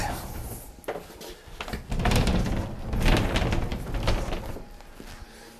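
A heavy MDF cabinet on caster wheels, holding a shop vacuum, is rolled and shoved back into place under a table. It makes a low rumble, with several wooden knocks and bumps as it goes in.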